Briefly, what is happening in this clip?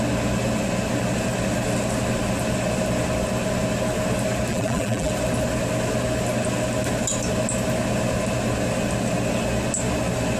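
Doughnut holes deep-frying in a saucepan of 350-degree oil: a steady sizzle over a constant hum.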